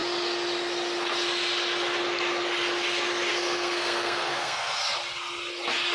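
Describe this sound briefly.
Shop vacuum running with a steady whine, its brush nozzle sucking lint and dust off a dryer's sheet-metal top and plastic blower housing. The rush of air grows louder and shifts as the nozzle rubs along and lifts off the panels, with a few sharp knocks of the nozzle against them.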